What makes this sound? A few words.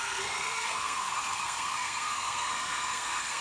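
hair dryer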